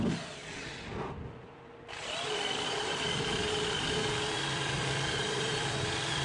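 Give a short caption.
Electric drill spinning a wire wheel brush against a rusty steel trowel blade, scrubbing the rust off: a steady motor whine mixed with the scratching of the wire bristles on metal.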